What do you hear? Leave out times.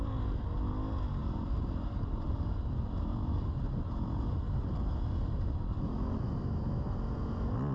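Motorcycle engine being ridden, its pitch rising and falling several times as it revs up and eases off, under a steady rush of wind noise.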